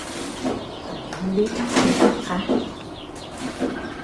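A chicken clucking briefly, once or twice, over light clicks and rustles of hands handling garlic and a plastic bag on a metal tray.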